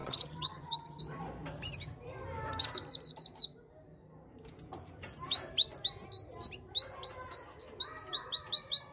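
Great tit singing: bursts of quick repeated two-note phrases, a higher note then a lower one, about four a second. The longest run starts about halfway through and goes on to near the end.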